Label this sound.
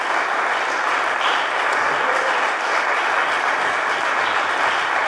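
audience applause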